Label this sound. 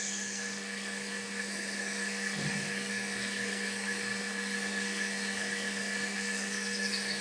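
DC motor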